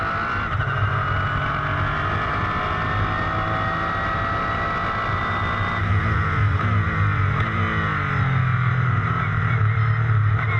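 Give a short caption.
Two-seater IndyCar's engine heard from onboard, running fairly steadily at low speed.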